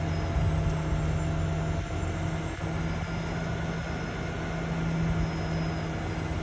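Semi truck's diesel engine running steadily to drive the hydraulic hoist of a raised end-dump trailer, a constant drone with a steady hum while the load of logs waits to slide out.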